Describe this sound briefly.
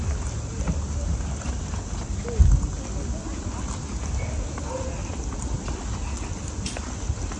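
Footsteps of a person walking on a paved street, over a fluctuating low rumble on the microphone.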